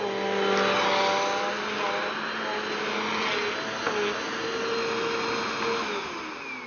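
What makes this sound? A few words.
vacuum cleaner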